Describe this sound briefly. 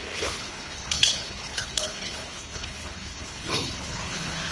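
A metal spoon and chopsticks clinking and scraping against a glass bowl, with a few short sharp clinks.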